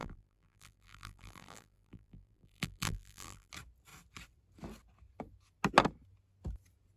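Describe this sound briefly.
Food-preparation handling sounds.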